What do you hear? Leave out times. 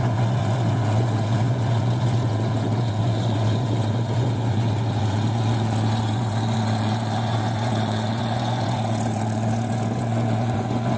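Tracked New Holland Clayson 1545-S combine harvester running steadily while harvesting rice: a steady low engine hum with its machinery running.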